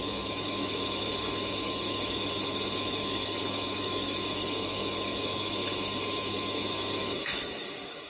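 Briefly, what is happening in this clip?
Motor-driven watchmaker's lathe running steadily, its electric motor and belt drive giving a constant hum and whine.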